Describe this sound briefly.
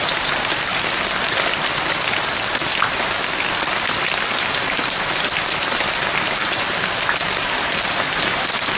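Steady rain falling into a shallow puddle on grass: a constant hiss of rainfall dotted with many small drop and splash ticks, one drip standing out louder late on.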